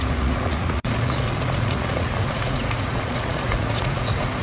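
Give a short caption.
Instant ramen broth simmering in a stainless steel pot.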